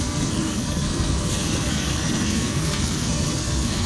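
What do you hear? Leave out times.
Marinated chicken breasts sizzling on a flat-top griddle, an even hiss over a steady low rumble that does not let up.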